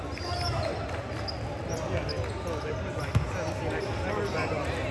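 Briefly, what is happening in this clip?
Live basketball play in a large gym: a basketball bouncing on the hardwood floor as players dribble, short sneaker squeaks on the court, and indistinct voices of players and spectators.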